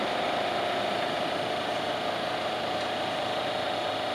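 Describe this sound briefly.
Toyohashi Railway Mo780 tram standing at a stop, its onboard equipment running with a steady mechanical hum and whine.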